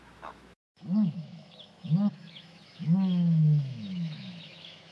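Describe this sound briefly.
Animal calls in two takes joined by a sudden cut.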